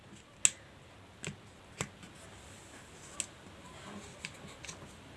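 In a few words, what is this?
camera handling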